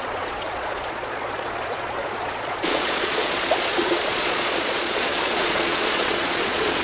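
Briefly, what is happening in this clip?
Chopped vegetables and shrimp sizzling as they are stir-fried in a large metal wok and stirred with a spatula, with a river's flowing water behind.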